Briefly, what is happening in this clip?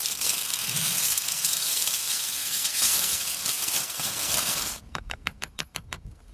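A cordless drill whines steadily with a polishing bob in its chuck.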